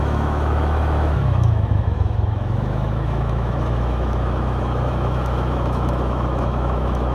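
Motorbike engine running steadily under way, with road noise; the engine note wavers briefly about one and a half seconds in.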